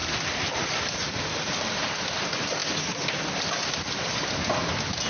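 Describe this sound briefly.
Heavy rain mixed with small hail pelting down: a steady hiss dotted with many sharp ticks of hailstones striking the concrete and other surfaces.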